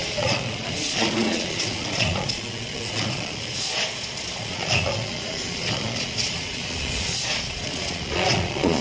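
Automatic form-fill-seal pouch packing machine running, its mechanism clacking once every second or so as each pouch is sealed and cut, over a steady mechanical noise.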